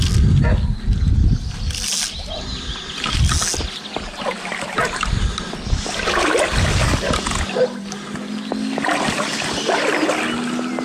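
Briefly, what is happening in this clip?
Footsteps and handling noise as an angler moves along a riverbank with a fly rod.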